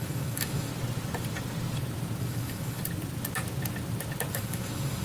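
Pick and tension wrench working the pins inside a pin-tumbler challenge lock: small scattered metal ticks, with two sharper clicks close together a little past the middle.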